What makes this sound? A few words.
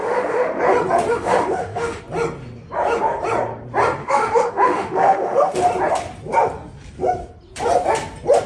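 dog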